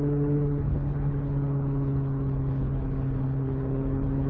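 McLaren 720S's twin-turbo V8 held at steady, raised revs in fourth gear at highway cruising speed, a constant engine drone heard from inside the cabin over road noise.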